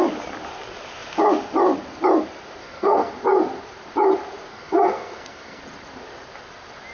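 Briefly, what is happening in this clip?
A dog barking repeatedly, in short groups of one to three barks separated by pauses.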